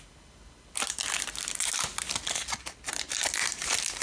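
A thin foil trading-card booster pack (Topps Match Attax) being torn open by hand, with a crackling, crinkling rip. It starts about a second in and goes on in uneven spells.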